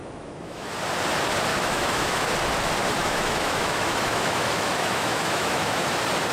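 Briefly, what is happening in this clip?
Steady rush of a mountain creek cascading over rocks.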